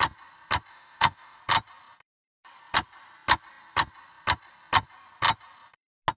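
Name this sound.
clock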